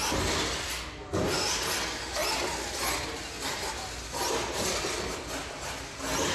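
1:10-scale solid-axle RC monster truck running on a carpeted course, with repeated surges of drivetrain and tyre noise as it accelerates, about six in all. A sharp knock about a second in.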